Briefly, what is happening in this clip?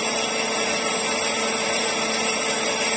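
Metal lathe taking a steady internal cut in a large bronze ring.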